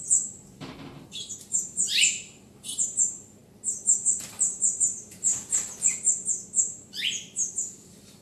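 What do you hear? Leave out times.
Caged canaries and finches chirping.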